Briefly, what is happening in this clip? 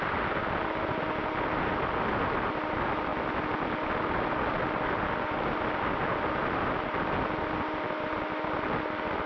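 Onboard audio of a HobbyZone SuperCub's Turnigy XP 3536 brushless electric motor and propeller running in flight, a steady whine over the rush of wind on the plane's microphone.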